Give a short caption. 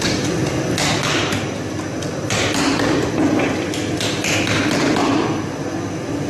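A baker's hands slapping and patting sangak dough spread on a wooden peel: sharp pats in irregular bursts.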